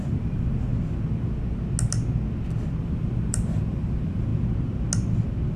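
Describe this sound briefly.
Five scattered, sharp computer clicks, each a quick double tick of a key or button pressed and released, over a low, steady room hum.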